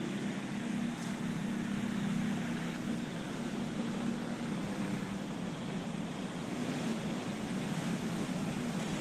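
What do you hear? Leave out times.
Several go-kart engines running together as the karts race around the track, a steady, unbroken drone that swells and eases slightly as they pass.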